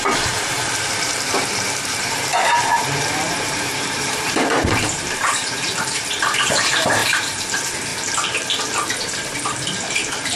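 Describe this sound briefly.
Food sizzling in a karahi as a metal spatula stirs and scrapes it, with sharp clinks of metal on the pan now and then.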